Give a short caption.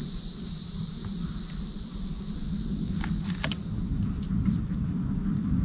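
Steady, high-pitched insect chorus over a low rumble.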